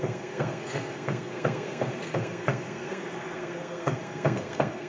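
A series of sharp knocks, about three a second at first and then more spaced out, over steady background noise.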